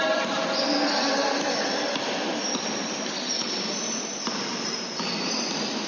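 A basketball being dribbled on a hard indoor court, its bounces heard over a steady hubbub that echoes in the large hall.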